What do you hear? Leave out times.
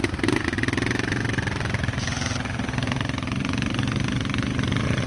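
Several ATV engines running and revving as the quads wade through a shallow, rocky river, with water splashing and churning around the wheels.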